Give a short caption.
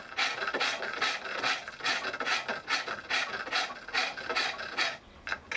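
A hand-held turning tool cutting a spinning wooden bowl blank on a foot-powered pole lathe.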